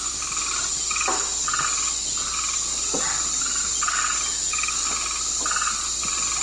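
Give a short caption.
Rainforest night chorus: a steady, high insect drone under many frogs calling in short, repeated notes that overlap irregularly, with a few sharp clicks scattered through.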